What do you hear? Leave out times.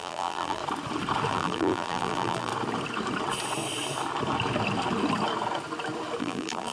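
Scuba diver breathing through a regulator underwater.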